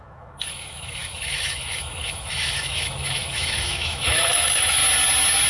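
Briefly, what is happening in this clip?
Milwaukee M18 cordless impact wrench on a 21 mm crank pulley bolt, the bolt being broken loose before the pulley comes off. Two short blips of the trigger.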